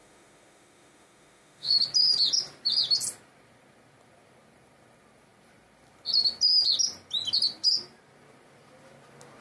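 Common starling singing: two bursts of whistled, slurred notes and clicks, each about a second and a half long, with a few seconds' pause between them.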